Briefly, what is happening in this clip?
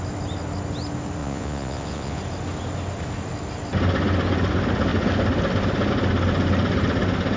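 Steady low drone of ships' engines running across the harbour, with a few faint high chirps now and then.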